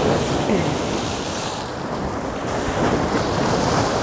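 Sea waves breaking and splashing against jetty rocks, with wind buffeting the microphone; the sound cuts off suddenly at the end.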